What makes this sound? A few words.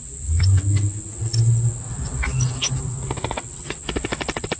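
hammer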